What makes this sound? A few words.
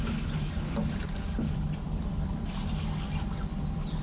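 outboard motor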